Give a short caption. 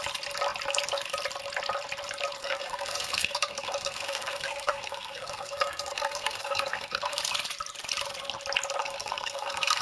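A thin stream of tap water running steadily into a shallow bowl of water, with irregular splashing as a white Java sparrow bathes in it, dipping and fluttering its wings.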